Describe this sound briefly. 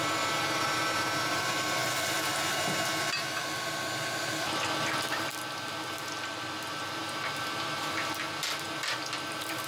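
Kakiage fritters deep-frying in a wok of hot oil.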